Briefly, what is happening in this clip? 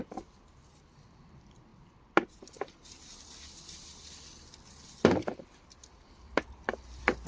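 Potato plant stems being pulled up by hand, snapping and rustling.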